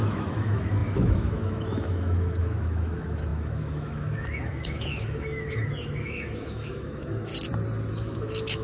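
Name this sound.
vape coil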